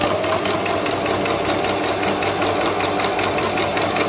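Electric sewing machine stitching a hem at a steady speed, its needle clicking in a fast, even rhythm.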